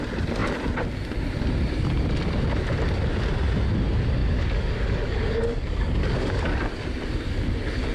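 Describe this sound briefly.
Mountain bike being ridden on a dirt trail: tyres rumbling over dirt and gravel with the bike rattling, and wind buffeting the microphone.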